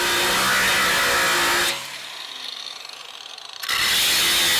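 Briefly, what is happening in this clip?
Angle grinder with a cutoff wheel cutting through the steel wall of an old oil tank: a loud, steady grinding with a high whine.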